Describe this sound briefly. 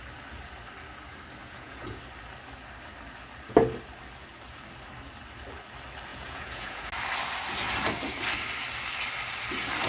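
Chicken pieces and ground spices frying in oil in a wok while being stirred with a spatula, with repeated scraping strokes.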